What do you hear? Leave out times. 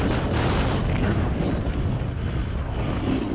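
Dirt bike engine revving up and easing off over and over as the rider works the throttle along the trail.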